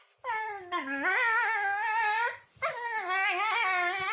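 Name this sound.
dog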